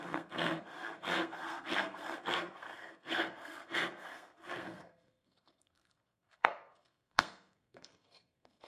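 Rob Cosman joinery crosscut backsaw, a 15 TPI hand saw, sawing across a small piece of poplar in steady strokes, about two a second, for some six seconds. After the cut stops come a few sharp wooden knocks.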